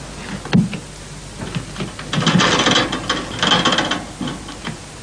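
A single sharp click, then a couple of seconds of rustling and quick light rattling as a cloth is handled and drawn over a wire cage.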